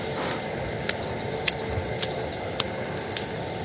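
Footsteps walking at a steady pace along a footpath, one short sharp step sound about every half second.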